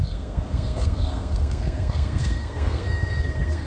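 Outdoor background: small high chirps repeating, typical of birds, over a steady low rumble. A thin steady whine runs for about two seconds in the middle.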